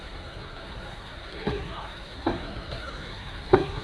Walking in the indoor market, Traffic sound, Vendors
Shengang Township, Changhua County, Taiwan, 15 February 2017, 09:48